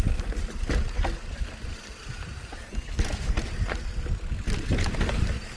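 Mountain bike descending a rough dirt trail, heard from a chest-mounted camera: low, uneven wind rumble on the microphone and tyre noise, with frequent sharp clacks and rattles from the bike jolting over roots and bumps.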